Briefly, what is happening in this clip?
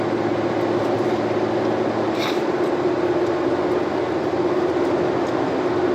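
Steady road and engine noise inside a Volkswagen up! cruising at highway speed: an even rush of tyres and wind with a constant engine hum underneath.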